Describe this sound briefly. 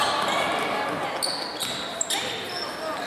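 Basketball game in a large gym: voices of players and spectators calling out over a basketball dribbling on the hardwood court.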